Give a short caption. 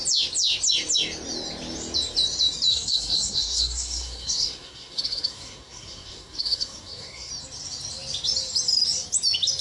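Silver goldfinch × canary mule singing.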